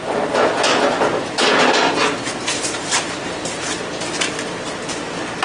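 Gloved hands handling a steel mold at a shop press: a knock, then a brief scraping slide about two seconds in, and a sharp click near the end.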